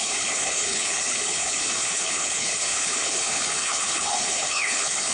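Rows of ground-level splash-fountain jets spraying up and falling onto wet paving, a steady rushing hiss of water. A brief high-pitched voice cuts through near the end.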